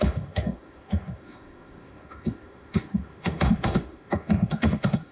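Computer keyboard keys being typed: a few scattered keystrokes, a pause, then a quicker run of keystrokes from about two and a half seconds in.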